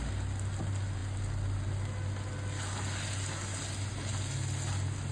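Paneer and pea masala gravy sizzling gently in the pan, with a steady low hum underneath and a faint click or two.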